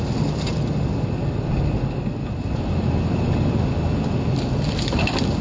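A vehicle's engine running with a steady low rumble as it drives slowly along a dirt trail. About four and a half seconds in, a short burst of crackling scrapes: brush rubbing along the vehicle.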